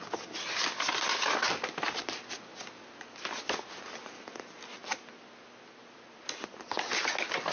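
Pages of a glossy paper booklet being turned by hand, the paper rustling and flapping in two bouts: one about half a second in and another near the end, with a few soft ticks between.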